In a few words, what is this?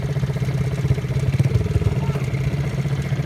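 ATV engine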